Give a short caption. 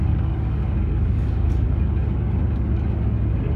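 A steady, low engine hum over a faint hiss of background noise.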